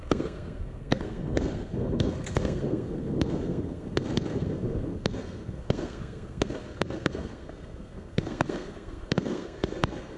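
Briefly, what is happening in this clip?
New Year's fireworks going off in quick succession: many sharp bangs and crackles from shells bursting at once, over a steady rumble.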